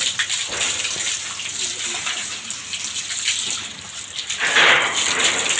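Water from a garden hose splashing over a wet Belgian Malinois's coat and onto brick paving during a rinse, with a steady hiss and a louder splash about four and a half seconds in.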